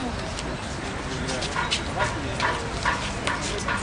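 A horse's hooves clip-clopping on stone paving: a steady run of sharp clops starts a little before halfway and carries on, over people's chatter.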